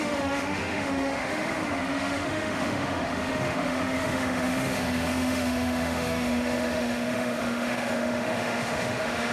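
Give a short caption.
50 hp outboard engines on tunnel hull race boats running at racing speed, several at once, their pitches wavering and shifting as the boats pass.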